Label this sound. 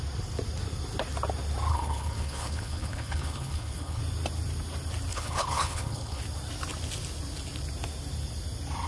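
animal call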